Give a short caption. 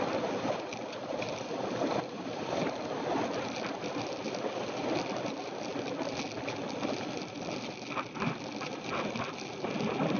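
Wind and road noise from a road bicycle riding at speed: a rushing, gusting noise over the handlebar-mounted camera's microphone, mixed with tyre noise on the asphalt.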